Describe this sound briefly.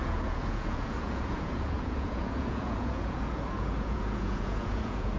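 City street traffic: cars driving along the road beside the sidewalk, a steady roadway rumble.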